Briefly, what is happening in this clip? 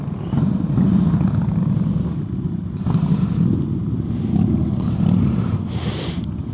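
A Harley-Davidson Heritage Softail's V-twin idling at a standstill, while other motorcycles ride past and swell the sound several times.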